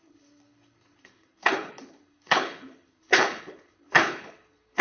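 RGZ carbon-fibre spearfishing fin blade, the softest, most flexible stiffness, flapped hard through the air five times, about one stroke every 0.8 seconds. Each stroke is a sharp slap fading into a short whoosh as the flexible tip whips back.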